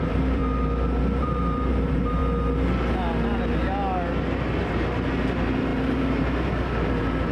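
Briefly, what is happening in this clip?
Heavy diesel engine of a John Deere X9 combine running steadily at idle.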